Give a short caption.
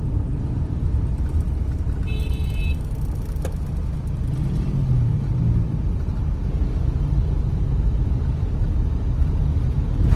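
Suzuki Mehran's 800cc three-cylinder engine and tyre noise heard from inside the cabin while driving, a steady low rumble.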